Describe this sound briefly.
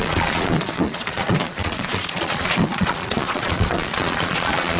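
Heavy hailstorm: hailstones clattering down thick and fast, a dense run of sharp hard impacts over a steady rush of rain.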